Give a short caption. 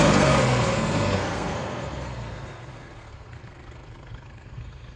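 Hino J08C inline-six diesel engine of a 1996 Hino Ranger truck idling.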